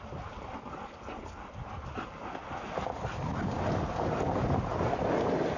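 Husky team pulling a wheeled rig along a gravel track: wheels rolling and rattling over gravel, with wind on the microphone and no barking, getting a little louder about halfway through.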